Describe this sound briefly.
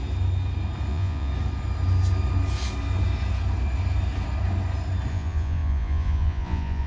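Diesel freight train passing.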